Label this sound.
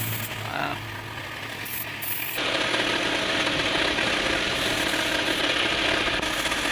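spray gun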